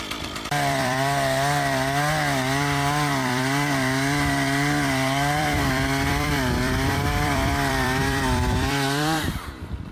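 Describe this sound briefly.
Two-stroke petrol chainsaw running at high revs.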